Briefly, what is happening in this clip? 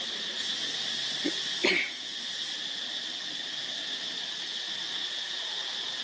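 Steady, high-pitched chorus of insects droning continuously.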